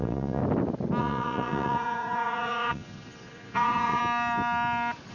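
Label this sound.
horn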